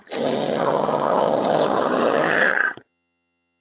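A harsh, breathy rushing noise made with the mouth. It comes as a short burst, then a sustained rush of about two and a half seconds that cuts off abruptly.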